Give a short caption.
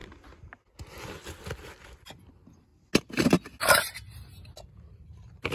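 Camp-gear handling noises: a crunching footstep on the forest floor, rustling and sharp scrapes as gear comes out of a mesh pouch.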